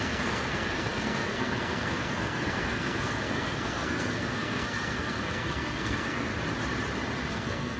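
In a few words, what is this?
freight train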